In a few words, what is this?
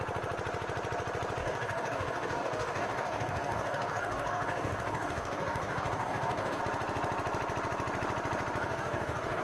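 diesel engine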